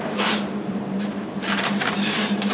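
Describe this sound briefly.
Pencil scratching on paper and a sheet of paper rustling and being crumpled in short scratchy bursts, over a steady low hum.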